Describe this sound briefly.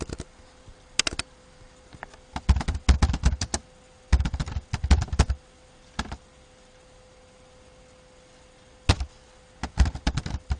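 Computer keyboard typing in about six short bursts of rapid keystrokes, with single clicks between them, over a faint steady hum.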